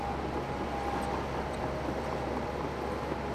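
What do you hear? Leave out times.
Shantui crawler bulldozer's diesel engine running steadily under load as it pushes dirt, with a low drone and a slightly wavering engine note.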